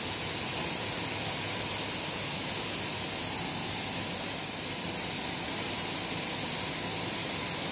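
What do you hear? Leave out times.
Steady hissing machinery noise of an industrial biscuit production line, with faint hum under it.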